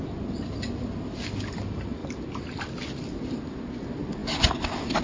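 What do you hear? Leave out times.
Muffled underwater sound from a camera in a waterproof housing held in a river: a low, steady rumble of moving water.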